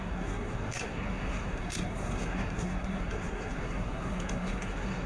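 Steady low room hum with a few faint short clicks, the clearest about a half and one and a half seconds in.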